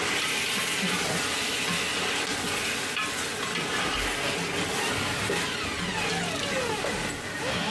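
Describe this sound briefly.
Mutton and tomatoes sizzling in a large aluminium stock pot while a wooden spoon stirs and scrapes through them.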